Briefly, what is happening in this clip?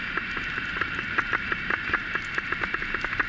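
Bicycle rolling fast over a gravel track: steady tyre noise with many irregular clicks and knocks from stones and the rattling bike.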